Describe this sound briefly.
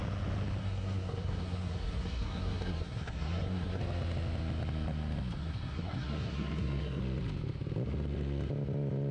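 Yamaha Tracer 900 GT's three-cylinder engine, heard through a Roadsitalia Projsix titanium full exhaust with non-catalysed headers and a road-legal silencer with its dB killer fitted, while riding. The revs hold steady.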